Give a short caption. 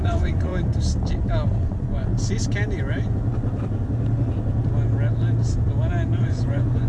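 Steady low road and engine rumble inside a car cruising on a freeway.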